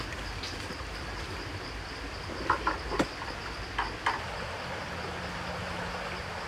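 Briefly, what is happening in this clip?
Steady forest background.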